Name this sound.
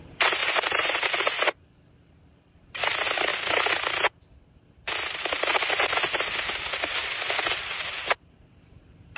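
radio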